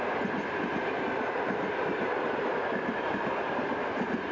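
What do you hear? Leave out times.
TEP70K diesel passenger locomotive approaching and passing at speed.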